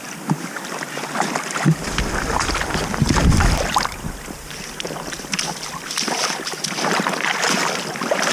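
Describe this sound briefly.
Water splashing irregularly as a hooked Chinook salmon thrashes in shallow stony water while being landed.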